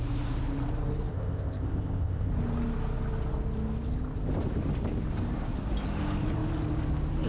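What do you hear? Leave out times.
Wind buffeting the microphone over the steady drone of a fishing boat's engine and the wash of choppy water along the hull, with scattered short clicks and knocks.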